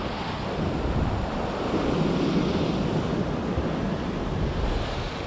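Ocean swell surging and breaking against a rock ledge below, a steady wash of surf with no single crash standing out, mixed with wind buffeting the microphone.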